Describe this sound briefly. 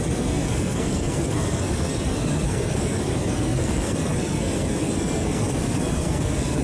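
River water rushing steadily over a low concrete weir, an even noisy roar with no breaks.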